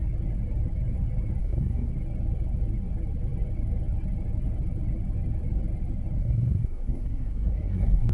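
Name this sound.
traffic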